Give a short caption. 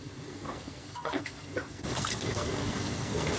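Busy soba-shop kitchen.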